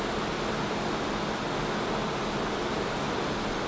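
Haas TM-1P CNC mill drilling a center hole in 304L stainless steel under flood coolant: a steady, even rush of coolant spray over the running spindle, heard through the closed enclosure doors.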